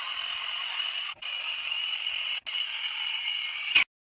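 Cordless circular saw running and cutting through a softwood joist, a steady high whine broken by a few brief gaps.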